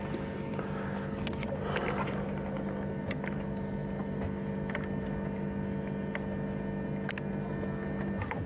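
Running noise inside a moving passenger train: a steady hum with a lower droning tone that drops away near the end, and scattered sharp clicks.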